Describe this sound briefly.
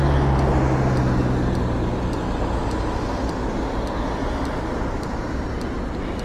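Road traffic at a town intersection.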